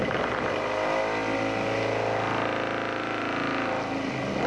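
A small electric fan with a deliberately unbalanced impeller switches on suddenly and runs loud and steady, shaking on neoprene rubber mounts. The mounts are underloaded and barely deflect, so they do not isolate its vibration and the whole unit bounces on the table.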